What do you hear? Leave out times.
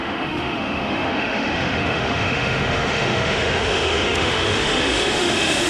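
Boeing 777-200 with Pratt & Whitney PW4000 engines flying low overhead on approach with its gear down.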